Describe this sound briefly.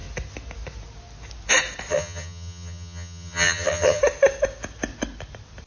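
Domestic cats.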